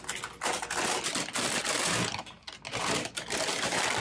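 A small packaging bag crinkling and rustling as it is handled and opened, in quick irregular crackles.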